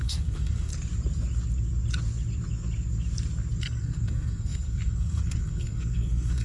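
A steady low rumble runs throughout, with scattered light clicks and taps over it.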